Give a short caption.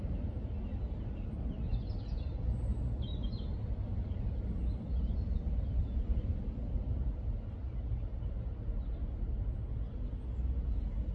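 Low, steady rumble of a Class 66 diesel freight locomotive's two-stroke V12 engine as it approaches slowly hauling loaded hopper wagons. Birds chirp briefly a few times over it.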